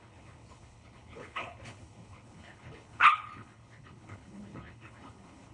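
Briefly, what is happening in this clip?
Dog barking at play.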